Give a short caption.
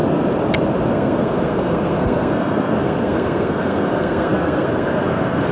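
Ocean surf breaking and washing onto the beach, a steady wash of water noise.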